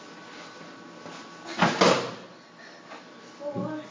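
Two heavy thumps about a fifth of a second apart, about two seconds in, from a workout impact against a door. A short voice sound follows near the end.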